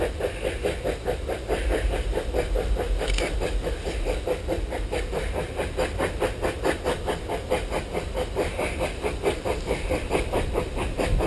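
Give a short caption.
Distant narrow-gauge 2-6-2T steam locomotive 6A working as it approaches, its exhaust a fast, steady chuffing.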